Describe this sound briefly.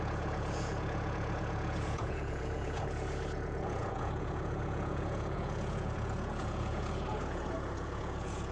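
Knocks and clicks as the operator climbs into the tractor cab.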